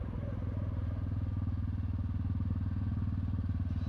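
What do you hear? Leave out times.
A small engine running steadily.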